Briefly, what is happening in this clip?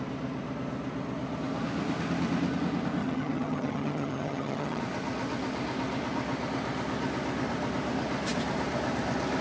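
Two diesel-electric freight locomotives running in tandem as they pull a cut of cars slowly toward and past, a steady engine drone growing gradually louder as they approach.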